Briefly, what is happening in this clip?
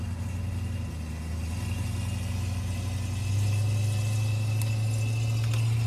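Cars running at road speed, heard from inside a car following a 1968 Chevelle with a 396 V8: a steady low engine drone under loud wind and tire rush.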